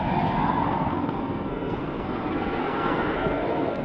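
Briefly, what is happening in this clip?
AH-64 Apache attack helicopter flying by low on its landing approach.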